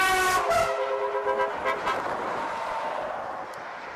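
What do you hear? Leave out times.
Truck air horns sounding as heavy lorries pass on a motorway.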